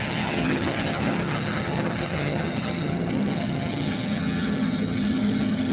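Tanker truck's engine running hard under load as the truck ploughs through deep mud: a steady hum that rises a little about halfway, over a loud rushing of churned mud and water.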